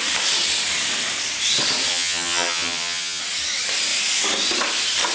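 Electric motors and gearboxes of R/C monster trucks whining as they race, the high-pitched whine rising and falling with the throttle, with a few knocks and clatters from the trucks.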